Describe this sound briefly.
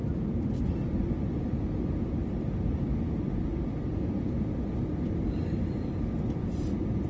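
Jet airliner cabin noise on descent: the engines and rushing air make a steady low rumble, with faint steady tones above it.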